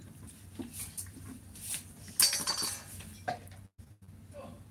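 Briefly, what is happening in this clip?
Scattered close knocks, clicks and rustles.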